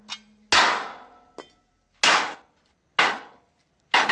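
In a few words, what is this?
hammer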